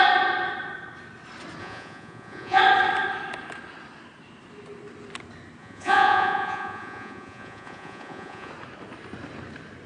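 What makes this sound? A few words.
woman's voice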